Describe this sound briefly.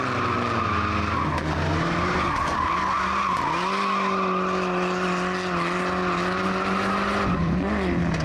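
Rally car engine revving hard, its pitch climbing and dropping again and again as the car accelerates, lifts and shifts through the gears.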